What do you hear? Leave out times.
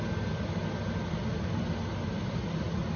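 A steady, low mechanical rumble with a fainter hiss above it, holding at an even level throughout.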